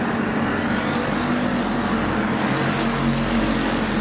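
A field of IMCA Hobby Stock race cars running laps on a dirt oval: a steady drone of several engines, with the note swelling and falling as cars go by about one and a half seconds in and again near the end.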